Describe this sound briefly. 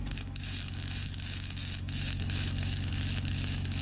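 Welding arc crackling and hissing while a nut is welded onto a sheared wheel-hub stud to heat it loose for extraction.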